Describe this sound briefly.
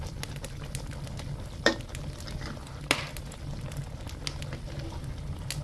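Thick curry simmering in a wok, bubbling with scattered sharp pops, over a steady low hum.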